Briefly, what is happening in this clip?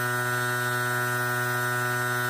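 Electric motor running at a steady speed with a steady hum, likely driving the magnet rotor of an eddy-current water heater.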